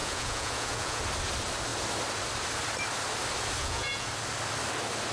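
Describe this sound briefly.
Water gushing up from a broken fire hydrant in a tall geyser, a steady, loud rushing hiss of spray.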